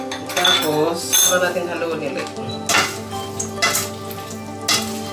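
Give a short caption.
Spoon clinking and scraping against bowls as a dressing is poured over a salad and the salad is stirred and tossed in a stainless steel mixing bowl.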